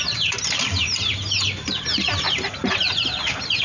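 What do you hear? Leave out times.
Chicks peeping continuously, many short falling cheeps overlapping, with a few faint knocks.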